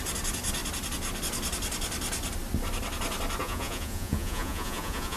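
Marker tip scrubbing back and forth on paper in quick strokes, colouring in a drawing, with two brief pauses.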